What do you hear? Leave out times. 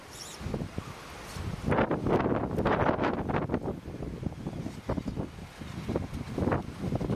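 Wind buffeting the microphone in irregular gusts.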